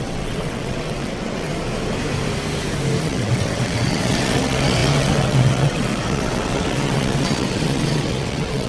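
Street traffic going past: vans and a motorcycle driving by with their engines running, loudest about halfway through.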